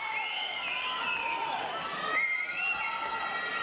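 A large audience cheering and screaming, many high voices shouting at once in long, wavering cries, loud and steady throughout.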